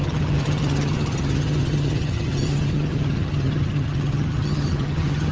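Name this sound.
tractor engine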